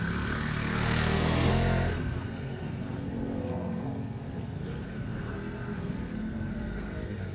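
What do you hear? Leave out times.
Busy outdoor street ambience.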